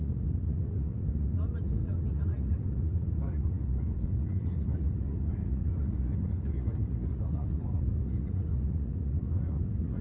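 Steady low roar of an Airbus A320-family airliner's engines and airflow heard from inside the passenger cabin on final approach, flaps extended. Faint voices murmur in the cabin under it.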